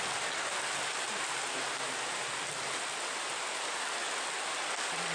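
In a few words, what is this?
rain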